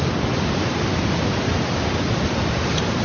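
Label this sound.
paintbrush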